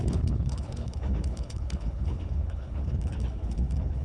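Enoden electric train running, heard from inside the front of the car: a steady low rumble of wheels on rail with frequent light, irregular clicks and rattles over it.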